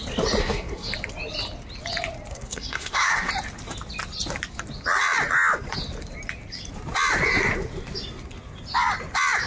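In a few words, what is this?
crow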